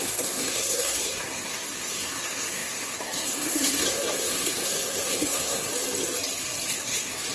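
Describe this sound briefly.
Bathroom sink tap running, water splashing into the basin and over hands being rinsed.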